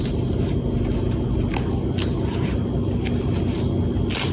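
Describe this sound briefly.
Disposable diaper being fastened on a baby monkey: a few short, sharp crackles of the plastic diaper and its tape tabs.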